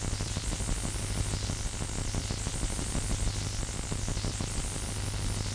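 Steady hiss with a low hum and faint crackle: playback noise from a CED videodisc player during a quiet, wordless stretch of the film's soundtrack.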